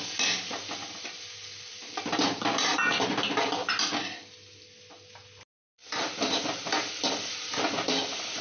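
Diced potatoes sizzling in hot oil in a kadai, with a steel spoon scraping and clicking against the pan as they are stirred. The sound drops low about halfway, cuts out for a moment, then resumes.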